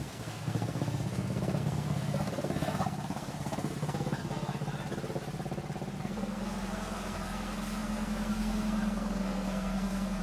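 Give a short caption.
Inboard engines of small motor cruisers running slowly as they pass close by.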